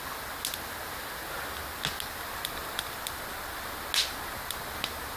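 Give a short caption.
Small campfire of wet wood crackling: sharp pops at irregular intervals over a faint steady hiss.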